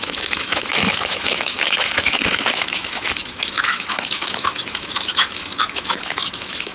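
Foil chocolate-bar wrappers crinkling as they are handled and opened, mixed with chewing and crunching of chocolate close to the microphone. The crackling goes on throughout in dense, irregular clicks.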